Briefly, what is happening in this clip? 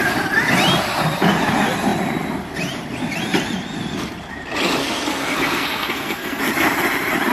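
Traxxas X-Maxx 8S electric RC monster trucks being driven hard.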